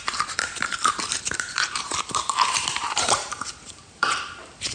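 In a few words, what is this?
slime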